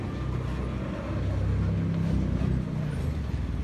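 Steady low rumble of motor vehicles running.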